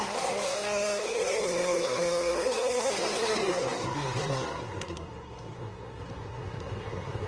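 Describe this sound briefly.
Naturally aspirated pulling truck engine at full throttle through open exhaust stacks as it drags a weight-transfer sled.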